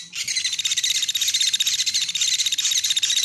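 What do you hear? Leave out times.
Small woodpeckers (pelatuk beras) giving a loud, continuous, high-pitched squeaking chatter, used as a lure call.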